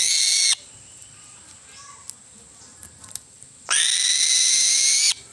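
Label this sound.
eagle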